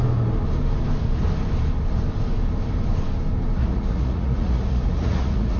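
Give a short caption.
Inside a moving city transit bus: steady engine and road drone with small rattles and clicks from the cabin.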